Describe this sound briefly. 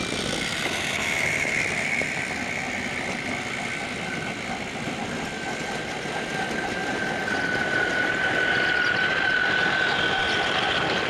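Battery-powered Trackmaster toy train motors whirring.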